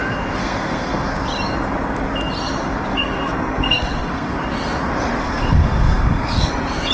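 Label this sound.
outdoor ambience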